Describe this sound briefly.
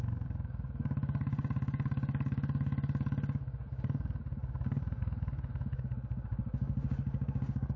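Old-model Royal Enfield Bullet Electra 350's cast-iron single-cylinder four-stroke engine thumping steadily on the move. Its beat drops away briefly and picks up again a few times.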